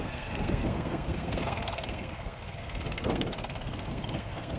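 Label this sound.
tank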